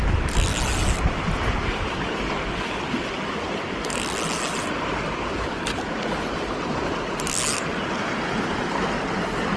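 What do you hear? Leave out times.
Shallow river flowing steadily over a stony riffle, a constant rushing.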